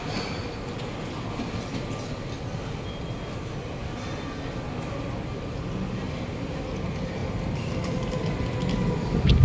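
Kawasaki Heavy Industries C151 metro train arriving at the platform: its rumble grows louder over the last few seconds, with a faint whine slowly falling in pitch from its GTO-VVVF traction equipment as it brakes. A brief low thump comes near the end.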